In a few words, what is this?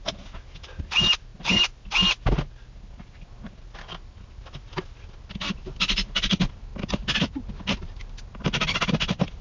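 drill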